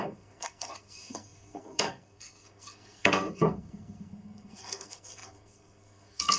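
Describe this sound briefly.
Wooden parts of a hand-built hedgehog feeding box being handled on a workbench: irregular knocks, taps and scrapes of wood on wood.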